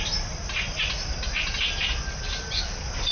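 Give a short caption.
Woodland ambience: many small birds chirping and calling, over a steady high drone of insects.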